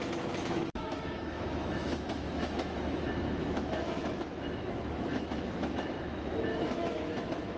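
Long Island Rail Road electric commuter train running along the tracks, its wheels clacking over the rails in a quick, uneven run. It begins abruptly about half a second in.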